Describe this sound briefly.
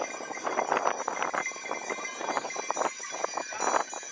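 A herd of goats walking on cobblestones: many hooves clattering, with the bells on their collars ringing.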